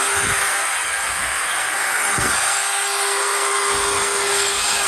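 DeWalt DCD708 20V brushless compact drill/driver running unloaded with an empty chuck, a steady whir. Two light knocks come about half a second and two and a half seconds in.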